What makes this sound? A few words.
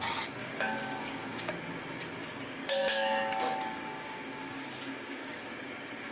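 stirring pot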